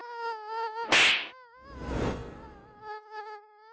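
Mosquito buzzing: a high, thin whine whose pitch wavers slightly as the insect flies. Two noisy bursts cut across it, a very loud sharp one about a second in and a softer one around two seconds in.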